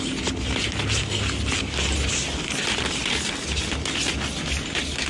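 Flex shaft cable being pulled hand over hand out of a drain pipe: rubbing and scraping of the blue-sheathed cable through rubber-gloved hands and against the pipe, with many small clicks.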